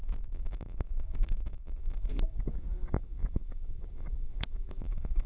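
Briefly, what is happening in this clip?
Low rumble of wind buffeting a phone microphone.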